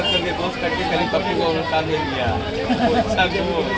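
Several people talking at once, a steady chatter of voices.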